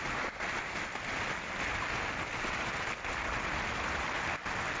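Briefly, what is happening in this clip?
Steady rushing of muddy flash-flood water flowing across a road, mixed with heavy rain.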